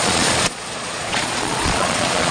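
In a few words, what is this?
stream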